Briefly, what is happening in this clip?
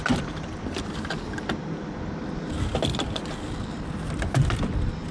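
A few sharp knocks and clatters in a fishing boat over a steady low hum.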